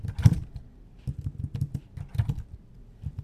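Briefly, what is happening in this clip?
Typing on a Microsoft Wedge Bluetooth keyboard: quick runs of key clicks with short pauses between them.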